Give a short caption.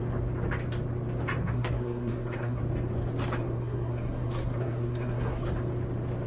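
Clothes dryer running: a steady low hum with irregular sharp clicks and knocks from laundry tumbling in the drum.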